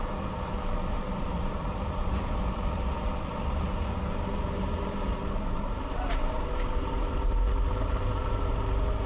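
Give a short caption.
An engine running steadily in the background, a constant hum with a few fixed pitches, with a few light sharp clicks over it.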